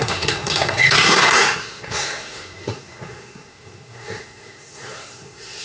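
Microwave oven being switched off mid-cycle: a button click, a short beep about a second in, and a brief louder burst of noise as the steady running hum cuts off. Soft breathing and sniffing follow.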